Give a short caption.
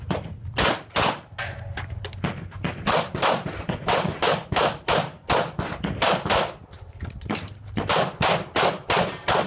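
Semi-automatic pistol fired in rapid strings during a practical shooting stage: several dozen sharp shots, many in quick pairs.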